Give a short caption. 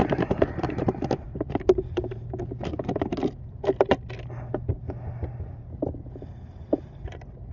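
The plastic hatch canopy of a Pro Boat Veles 29 RC catamaran being unlatched and lifted off.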